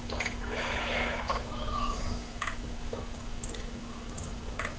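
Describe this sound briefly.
Computer mouse clicks and keyboard keystrokes at a desk: scattered single clicks.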